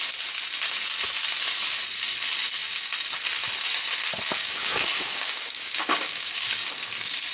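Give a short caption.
Slices of meat frying in a hot skillet over a gas burner.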